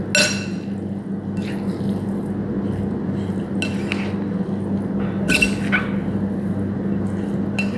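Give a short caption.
A spoon tossing tabbouleh salad in a bowl, with irregular clinks and taps of the spoon against the bowl and a soft stir of wet leaves.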